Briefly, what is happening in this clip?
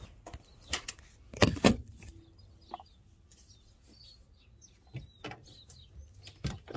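Scattered short bird chirps.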